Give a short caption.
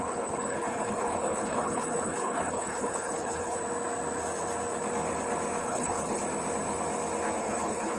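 A small metal lathe runs steadily with a high whine while the tool skims the burrs off a knurled dial ring.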